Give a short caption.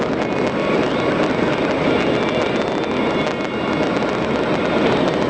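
Steady road and tyre noise from a car driving at highway speed on a concrete expressway. A faint, narrow-band broadcast sound comes and goes above it.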